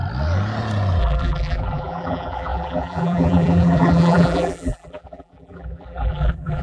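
Off-road 4x4's engine revving hard under load on a steep dirt climb, with tyres spinning in loose dirt. The revs climb about three seconds in, then the engine backs off sharply near five seconds and runs on more quietly.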